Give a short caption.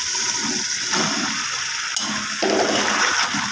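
Chicken frying in masala in a metal pot, a steady sizzle, with a steel spoon stirring.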